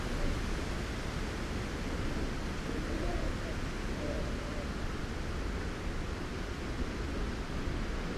path of seasons, information sign, piramida - howling wind
Maribor, Slovenia